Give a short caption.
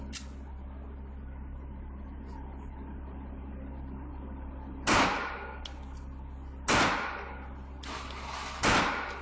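Walther PPQ 9mm pistol fired in slow single shots.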